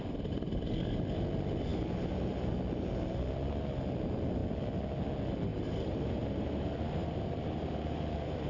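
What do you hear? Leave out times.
Paramotor engine and propeller running loudly, the pitch wavering up and down with the throttle.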